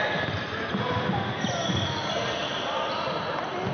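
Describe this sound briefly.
Basketball dribbling and bouncing on a hardwood gym floor.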